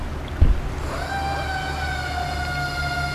Schalkwijk, Pont, Schalkwijk, Netherlands - ferry, boats
ferry & boats on the river Lek, Zoom H2n + 2x hydrophones
Utrecht, Nederland, 15 September 2022